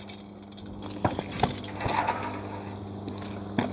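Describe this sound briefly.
Metal kick scooters clanking on asphalt: a scattered run of sharp metallic knocks and clatters as they are handled and set down.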